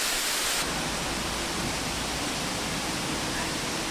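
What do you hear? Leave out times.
Steady rushing water, loud and even, changing in loudness and tone at several abrupt cuts.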